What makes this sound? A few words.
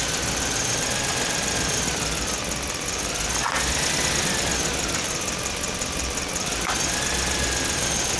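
plastic toys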